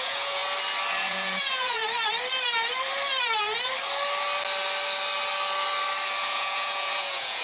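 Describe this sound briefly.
Makita trim router cutting a finger-pull groove into the edge of a beech door: its high motor whine dips in pitch as the cutter takes load and recovers between passes, again and again.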